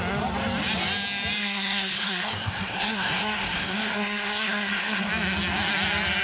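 Several motocross dirt bikes racing, their engines revving up and down in overlapping high-pitched notes.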